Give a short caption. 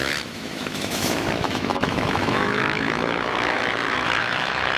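Several 250 and 450-class dirt bike engines revving hard as the pack races on the ice, their pitch rising and falling as the bikes accelerate and pass.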